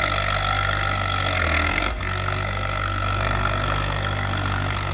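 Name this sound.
tractor engine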